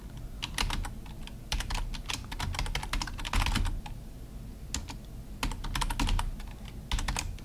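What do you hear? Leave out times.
Typing on a computer keyboard: irregular runs of keystrokes broken by short pauses.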